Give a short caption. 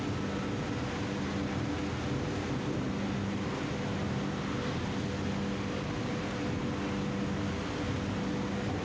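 Steady machinery drone with a constant low hum over a loud hiss, unbroken throughout.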